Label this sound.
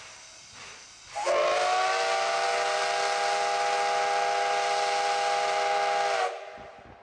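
steam whistle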